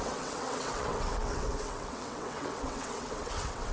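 Low, even room noise with faint rustling from a standing audience waiting in silence.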